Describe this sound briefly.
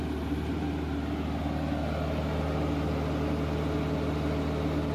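2016 New Holland Boomer 41's 2.2-litre four-cylinder diesel engine running steadily.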